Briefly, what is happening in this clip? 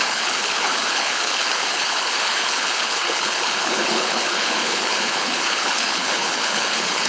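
Heavy rain falling steadily: an even, continuous hiss of a downpour with no breaks.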